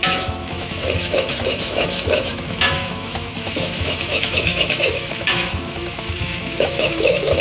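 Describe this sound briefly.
Food sizzling as it fries in a pan while being stirred, with the utensil scraping and knocking against the pan many times.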